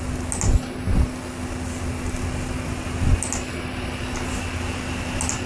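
Three faint computer mouse clicks, roughly two to three seconds apart, over near-silent room tone with a faint steady hum, as points are picked on screen in a drawing program.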